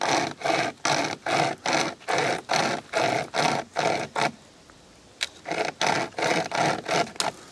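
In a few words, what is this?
pocket chainsaw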